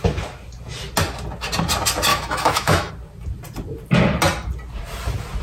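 Kitchen handling sounds: a few scattered knocks and scrapes as containers and utensils are moved on a counter, the sharpest knock about two and a half seconds in.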